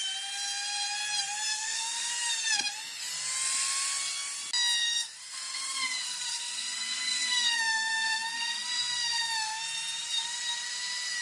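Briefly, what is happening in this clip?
Handheld trim router running at high speed as its bit rounds over the edges of a wooden chair armrest, a high whine that wavers in pitch as the cut loads and frees the motor.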